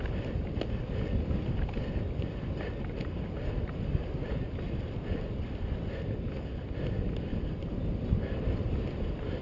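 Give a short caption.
Wind rushing over a helmet-mounted GoPro HD Hero's microphone on a moving bicycle.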